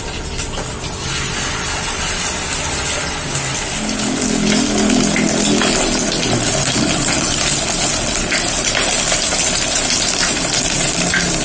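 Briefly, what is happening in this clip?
Chicken cutlet patties frying in hot oil in a pot.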